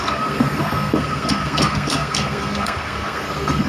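Light, irregular clicks and taps as small plastic-cased electrical parts (a relay, a charge controller, circuit breakers) are handled and set down on a plywood board, over a faint steady hum.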